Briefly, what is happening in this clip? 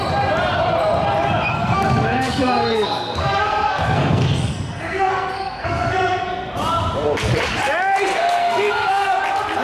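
Basketball bouncing on a hardwood court during play, with voices and shouts from players and spectators throughout, echoing in a large sports hall.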